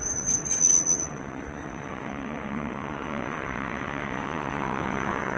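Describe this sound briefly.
Road traffic passing on a bridge.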